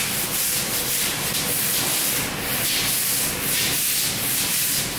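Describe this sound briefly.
Mop being scrubbed back and forth across a hard floor: a continuous run of short rubbing strokes.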